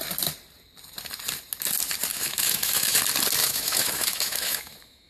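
Packaging crinkling as it is handled and unwrapped, a dense crackle of many small crinkles for about three seconds that stops near the end.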